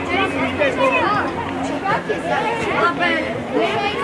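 Several children's voices calling and chattering over one another, high-pitched and overlapping, with no clear words.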